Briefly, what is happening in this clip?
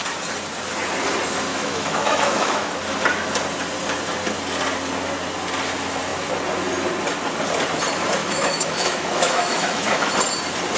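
Demolition excavator running while its hydraulic crusher jaws chew through a concrete building, with repeated cracking, crunching and clattering of falling rubble.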